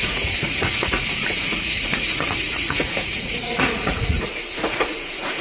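Cicadas buzzing in a steady, high-pitched chorus, with scattered footsteps and small clicks and one sharper click about two-thirds of the way through.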